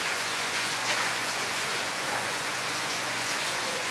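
Steady rain falling on wet stone paving.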